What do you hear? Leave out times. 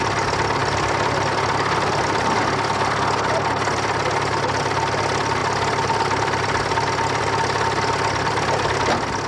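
An engine idling steadily, with a constant high-pitched hum over it.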